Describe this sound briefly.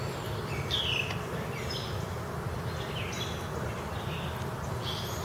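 A steady hum of honeybees buzzing.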